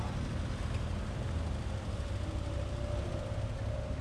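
Mini Moke's small car engine running steadily at low revs, a low rumble with no revving as it rolls slowly past.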